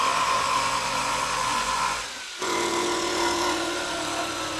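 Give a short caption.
Handheld corded power saw running and cutting into a fiberglass boat console, with a steady high motor pitch.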